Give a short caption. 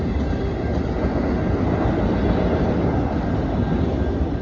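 Freight train of autorack cars rolling steadily past a grade crossing: a continuous rumble and clatter of steel wheels on rail.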